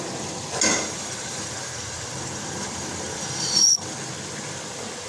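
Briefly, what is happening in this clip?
Steel ladle stirring dal in an aluminium pot, scraping and clinking against the pot's sides, over a steady sizzling hiss from the pot on the gas flame.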